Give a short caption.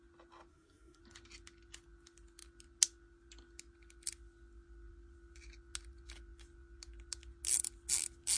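A Wera metal Cyclop 1/4-inch ratchet and socket being handled and worked in gloved hands. It gives scattered small metallic clicks.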